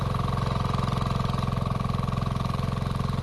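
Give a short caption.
An 11 hp rear-rotary power weeder running under load as its rotary tines till dry soil. The engine runs steadily, and its note drops and recovers a few times.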